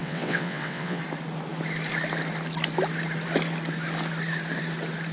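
Water lapping and a few small splashes and clicks as a hooked pike is played in on a spinning rod, over a steady low hum.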